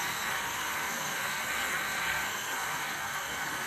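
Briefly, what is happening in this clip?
Handheld electric heat gun running steadily, its fan blowing hot air with a faint steady whine, passed over wet epoxy resin to pop surface bubbles.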